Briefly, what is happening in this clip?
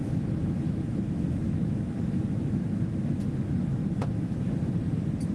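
Steady in-flight cabin noise of a Boeing 767-300 airliner: an even low roar of the engines and the air rushing past the fuselage, with a faint steady hum above it.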